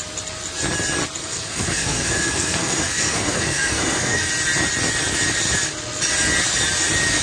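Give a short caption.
Angle grinder's abrasive disc grinding the hardened steel of an old file clamped in a vise, shaping it into a knife blade: a steady high motor whine over harsh grinding noise.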